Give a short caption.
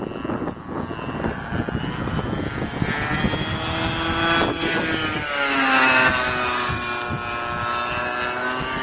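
Glow engine of a radio-controlled model airplane, an OS Max 120, running at high throttle in flight.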